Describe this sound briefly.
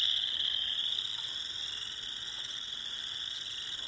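Dense chorus of frogs calling from a marsh, a continuous high-pitched shrill.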